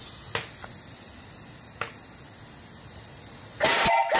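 2.5-inch brass steam whistle on a live-steam fire-tube boiler, blown by its pull cord: a short toot near the end, a brief break, then a long loud blast sounding several tones at once. Before it there is a faint steady steam hiss and a couple of light clicks.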